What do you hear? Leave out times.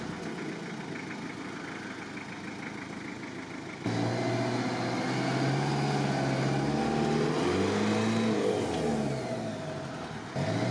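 Toyota 4x4's engine revving under load in several long pushes, its pitch rising and falling each time. The truck is crossed up with a rear wheel hanging in the air, and without a locking differential the wheels lose traction.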